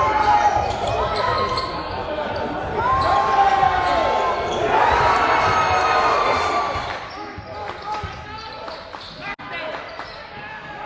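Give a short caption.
Basketball game sound in a gym hall: spectators shouting and cheering, with the ball bouncing on the hardwood.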